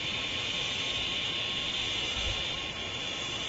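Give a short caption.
A steady, high-pitched drone of insects.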